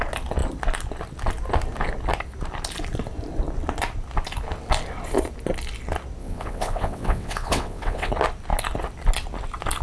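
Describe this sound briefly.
Close-miked eating by hand: biting into and chewing fried chicken lollipops and mouthfuls of curry and fried rice, with crunching and many small irregular clicks of the mouth and food.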